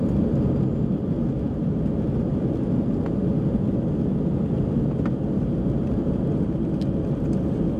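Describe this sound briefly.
Airbus A319 cabin noise during the takeoff roll and liftoff, heard from a seat over the wing: the engines at takeoff thrust give a steady, deep, even rush of noise.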